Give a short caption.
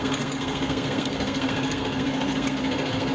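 Bosch EFEP diesel injection pump test bench running, a steady mechanical hum at one constant pitch.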